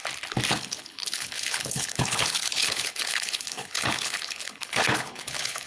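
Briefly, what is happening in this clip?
Clear plastic shrink wrap being torn open and peeled off a DVD case: continuous crinkling with many small, sharp crackles.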